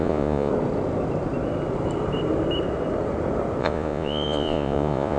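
Wind and road rumble on a camera riding an electric scooter in motion: a steady rushing noise, with a sharp click about three and a half seconds in and another near the end, and a faint high chirp shortly after the first click.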